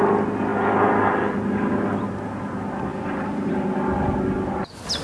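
A steady engine drone holding one pitch, which cuts off abruptly near the end, followed by a couple of short high chirps.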